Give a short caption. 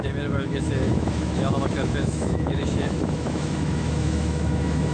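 Steady drone of a small ship's twin 540 hp Yuchai marine diesel engines under way, with wind buffeting the microphone.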